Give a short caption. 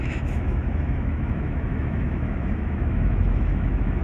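Steady road and engine noise heard inside the cabin of a moving Jeep Cherokee XJ, a low, even rumble.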